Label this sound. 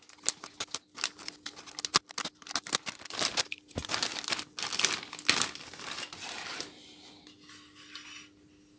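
plastic bag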